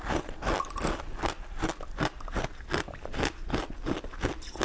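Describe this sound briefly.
Close-up crunching and crackling of a frosty compressed ice block being bitten and chewed, a dense run of rapid crisp crunches that goes on without a break.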